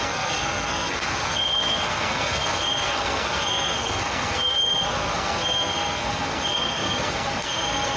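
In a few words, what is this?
reversing alarm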